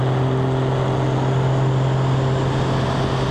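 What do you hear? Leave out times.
Aerobatic biplane's piston engine and propeller running at steady power in flight, a steady drone held at one pitch, under heavy wind rush over the wing-mounted camera.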